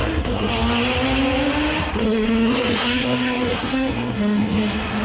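Race car engine under hard acceleration, its pitch climbing in each gear and dropping sharply at three upshifts, over a steady hiss.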